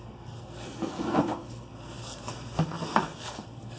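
Handling noise as toys and a bag of them are moved about: a few soft knocks and rustles, with two sharper clicks about three seconds in.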